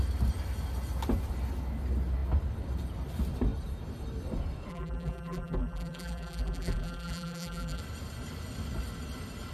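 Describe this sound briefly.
Lookout Mountain Incline Railway's cable-hauled funicular car rolling past close by: a low rumble with irregular sharp clicks and knocks from the wheels on the rails.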